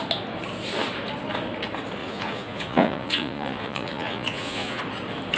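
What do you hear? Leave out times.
Fingers mixing rice and dal on a steel plate: soft scrapes and small clicks against the metal.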